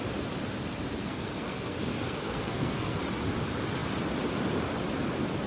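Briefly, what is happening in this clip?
Ocean surf washing onto a beach, rising and falling gently, with wind rumbling on the microphone.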